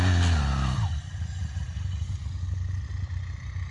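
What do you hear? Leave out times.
ATV (quad bike) engines revving up and easing off again and again while riding.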